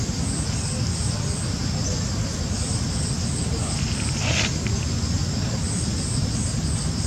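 Insects chirping in a steady outdoor chorus, a high pulsing trill about four beats a second that drops out briefly twice, with a short rustle a little past the middle.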